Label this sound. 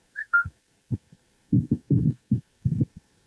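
movement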